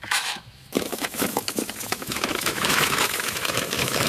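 Plastic bag of dry dog food crinkling as it is handled, a dense run of crackles starting about a second in, just after a knock as a steel dog bowl is set down on the ground.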